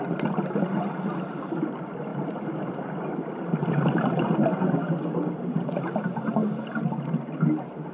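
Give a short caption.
Scuba diver breathing through a regulator underwater.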